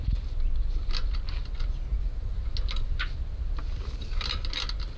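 A rope being wrapped and tied at a boat trailer's winch stand: light rustling and clicking in three short clusters, about one, three and four and a half seconds in.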